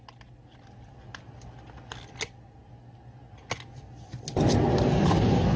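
Small clicks and taps of a screwdriver on the Husqvarna 440 chainsaw's carburettor bolts and plastic housing. Near the end a loud, steady machine noise starts abruptly and runs on.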